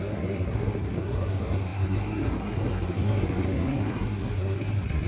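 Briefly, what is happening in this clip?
Electric tram passing close by on street-level tracks.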